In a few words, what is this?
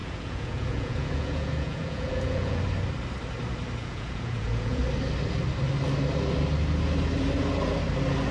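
car engine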